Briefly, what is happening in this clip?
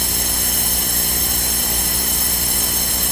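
Steady hum and hiss on a light aircraft's intercom audio feed, with no radio traffic.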